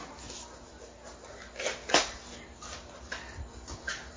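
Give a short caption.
A small cardboard box being slit open and handled.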